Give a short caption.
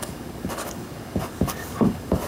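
Sharpie felt-tip marker writing on paper: a quick run of short, separate strokes as figures and letters are written out.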